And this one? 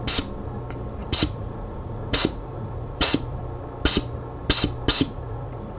Sound effects > Human sounds and actions
AIRHiss-Blue Snowball Microphone, CU Short, Imitation, Comical Nicholas Judy TDC
Air - short hisses, Human imitation. Comical.
short, imitation